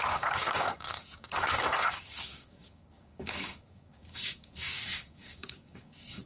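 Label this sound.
paper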